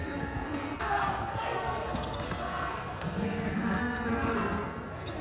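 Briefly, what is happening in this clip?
Sounds of a live basketball game in a large gym: the ball bouncing on the hardwood court, with voices calling and shouting throughout.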